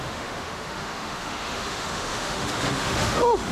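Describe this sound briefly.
Ocean surf washing and breaking around a wader, with wind buffeting the microphone.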